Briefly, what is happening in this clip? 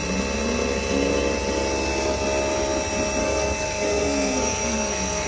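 CNC-converted Clarke CMD300 mini mill running, its spindle humming steadily as an 8 mm ball nose cutter 3D-contours a connecting rod under coolant.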